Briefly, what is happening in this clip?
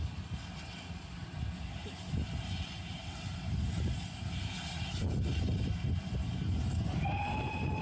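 A steam tank engine standing at a platform with a steady low rumble and a few short knocks.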